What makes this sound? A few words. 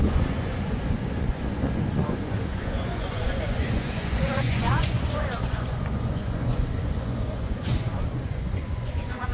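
wind noise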